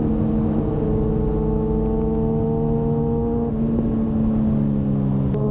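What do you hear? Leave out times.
Kawasaki ZX-6R inline-four with an Austin Racing GP1R slip-on exhaust running hard at high revs while riding, the pitch stepping at several gear changes.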